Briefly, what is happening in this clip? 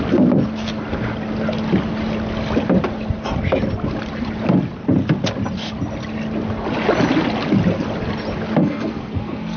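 Small fishing boat on choppy sea: wind and water sloshing against the hull over a steady low hum. A few sharp clicks and knocks come from a small rockfish and its fishing rig being handled on deck.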